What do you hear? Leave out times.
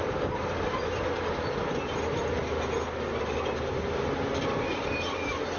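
Shantui crawler bulldozer working: its diesel engine running steadily under load, with the steel tracks clattering and a steady squealing whine from the running gear.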